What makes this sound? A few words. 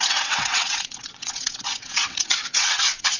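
aluminium foil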